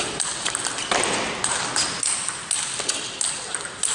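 Table tennis rally: the plastic ball clicking sharply off the rackets and bouncing on the table in quick alternation, with a louder burst of noise about a second in.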